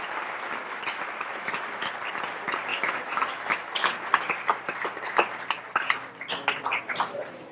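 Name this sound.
audience applause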